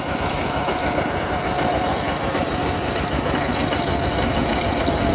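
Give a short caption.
Single-cylinder diesel engine of a Kubota RT155 walking tractor running steadily under load while it pulls a plough through wet paddy mud.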